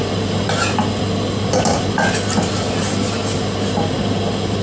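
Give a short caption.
A wooden spoon stirs in a small stainless steel saucepan, with scattered knocks of the spoon against the pot.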